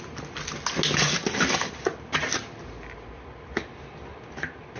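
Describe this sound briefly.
Cardboard box rustling and scraping as it is pulled out and its lid opened.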